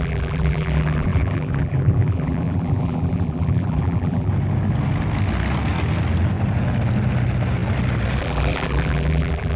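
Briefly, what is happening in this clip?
Several Avro Lancaster bombers' four-engine, Rolls-Royce Merlin propeller drone as the aircraft taxi on the airfield. The loud, steady drone swells and fades as individual aircraft pass close by.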